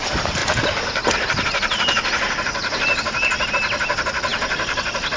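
A dog panting fast and steadily with her tongue out, tired out from a walk.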